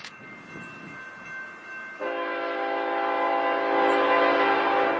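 Freight locomotive horn sounding one long blast of several notes at once. It starts suddenly about two seconds in over the low rumble of the train and fades away past the middle.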